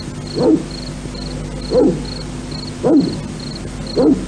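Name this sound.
chicken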